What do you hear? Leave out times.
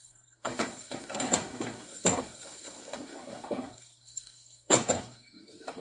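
Slotted spatula tapping and scraping against a frying pan while an egg omelette sizzles in oil. Scattered sharp taps come first.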